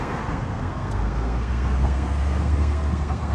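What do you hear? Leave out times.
City street traffic.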